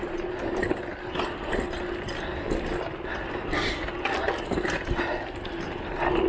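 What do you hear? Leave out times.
Voltbike Enduro electric mountain bike's motor whining at a steady pitch while ridden over a bumpy dirt trail, with frequent rattles and clicks from the bike jolting over the bumps.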